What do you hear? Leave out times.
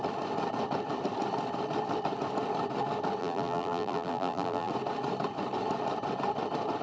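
Centrifugal concrete pipe-spinning machine running, the steel pipe mould turning on its drive wheels with a loud, steady mechanical running noise.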